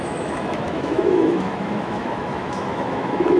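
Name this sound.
pigeon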